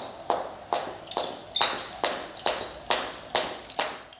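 Skipping rope slapping the floor in a steady rhythm, a little over two strikes a second, each with a short echo. It cuts off suddenly near the end.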